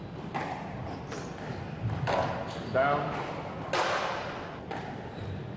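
Squash rally: the rubber ball is struck by rackets and cracks off the court walls about six times, the loudest hit about four seconds in, each ringing in the enclosed court. A short squeak comes about halfway through.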